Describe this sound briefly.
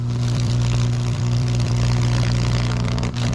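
Microwave-oven-transformer Lichtenberg fractal burner switched on and arcing through water-soaked wood: a loud electrical hum under a dense crackling hiss as the arcs burn across the board.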